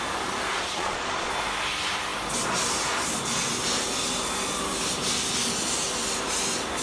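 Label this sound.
hair dryer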